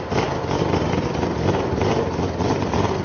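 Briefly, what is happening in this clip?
Mazda RX-7 FD's 13B twin-turbo rotary engine running steadily through its exhaust.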